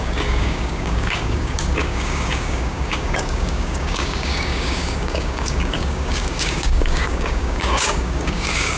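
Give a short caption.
A person chewing a mouthful of animal-style Shake Shack burger, with wet mouth clicks and smacks throughout.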